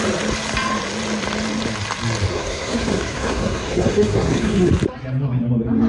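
Food sizzling and frying in hot palm oil in a pot while a metal ladle stirs it, with small scrapes and clicks. Two sharp knocks come near the end, and then the frying sound cuts off suddenly about five seconds in.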